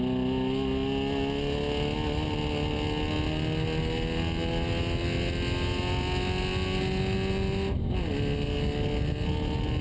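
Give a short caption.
Open-cockpit race car's engine heard from the cockpit on a hot lap.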